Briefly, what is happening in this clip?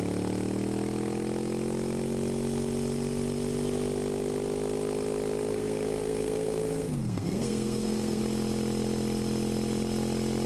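Motorcycle engine heard from on board while riding. Its pitch climbs steadily under acceleration and drops sharply several times as it changes gear.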